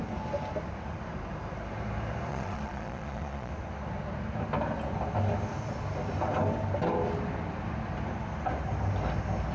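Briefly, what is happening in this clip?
Caterpillar wheeled excavator's diesel engine running steadily while its bucket scrapes and knocks against broken road slabs; several clunks of slab and bucket.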